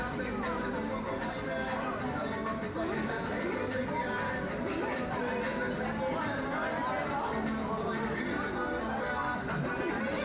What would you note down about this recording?
one minute for this corner: Vetrinjska ulica and Tkalski prehod